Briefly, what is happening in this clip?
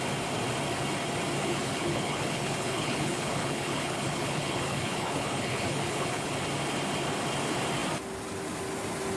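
Food processing plant machinery running.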